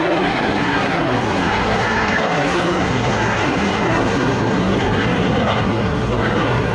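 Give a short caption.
Airbus A320 jet airliner taking off, its twin jet engines at take-off power: a loud, steady rush of noise with faint whining tones that slowly fall in pitch as it moves off.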